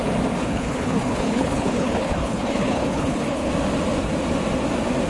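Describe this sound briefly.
Hot-air balloon propane burner firing.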